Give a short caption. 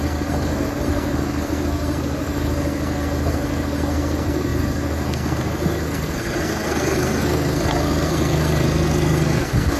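Audi A3 1.6 TDI's four-cylinder diesel engine idling steadily.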